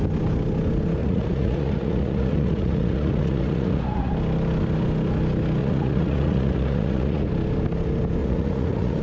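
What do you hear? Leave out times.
Sodi RT-8 rental kart's single-cylinder four-stroke engine running hard, heard from on board the kart. The note is steady and dips briefly a few times as the throttle is lifted for corners.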